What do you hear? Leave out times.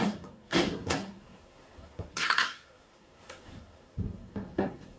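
Cordless Makita impact driver backing screws out of a washing machine's sheet-metal back panel, hammering in about six short bursts with pauses between.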